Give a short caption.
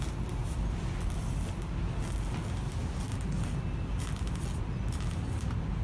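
Soldering iron working solder along the copper-foiled seams of a stained glass panel: faint, irregular crackling and ticking as the hot tip meets fluxed foil, over a low steady hum.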